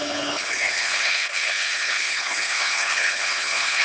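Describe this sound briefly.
Mini wood lathe with a small 24 V DC motor running steadily with a hum, while a hand wood chisel cuts the spinning wooden workpiece with a scraping hiss. The cutting noise stops and starts several times as the chisel is lifted and set back on the wood.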